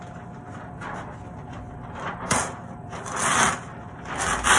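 A large sheet of flip-chart paper being lifted and turned over, crackling and rustling: a sharp crackle about halfway in, then two louder rustles toward the end.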